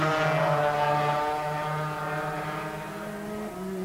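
Two-stroke 250cc Grand Prix racing motorcycle engines running at high revs through a corner, a steady engine note that fades a little, dips briefly about one and a half seconds in and steps up in pitch near the end.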